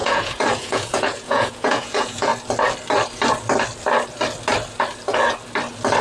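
Metal spoon stirring and scraping onion and garlic around a nonstick wok, about four quick strokes a second, over the sizzle of them frying in oil.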